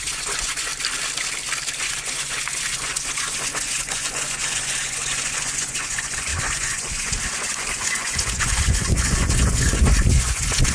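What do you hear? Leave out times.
A thin stream of spring water pouring from a pipe and splattering onto rocks and leaves, a steady hiss.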